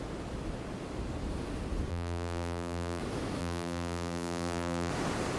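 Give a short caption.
Sea waves breaking over rocks and washing up a sandy beach.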